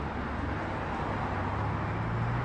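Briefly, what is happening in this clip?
Road traffic on a busy city street: cars and other vehicles driving past, a steady mix of engines and tyre noise.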